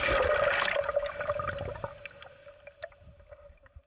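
A loud splash of water in the first second, dying away over the next two seconds into scattered drips and trickles. A faint steady hum runs underneath.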